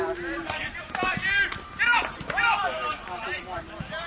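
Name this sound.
players shouting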